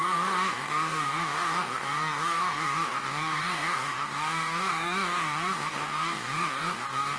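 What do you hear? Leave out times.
Chinese-assembled two-stroke chainsaw ripping a board lengthwise from a log of ulin (Borneo ironwood), running hard under load with its pitch wavering up and down through the cut.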